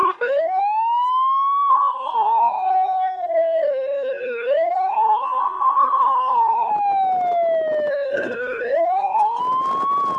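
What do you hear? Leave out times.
Emergency vehicle siren in wail mode, sounding a tsunami evacuation warning.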